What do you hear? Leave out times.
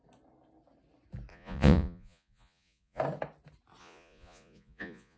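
A few knocks and bumps with rustling, as things are handled and moved about on a desk and floor.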